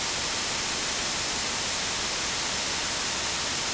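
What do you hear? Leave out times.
A steady, high-pitched pure sine tone at 11,367 Hz, held at one constant pitch and level: a test tone for checking speakers and headphones, also played to shake water and dust out of a phone speaker.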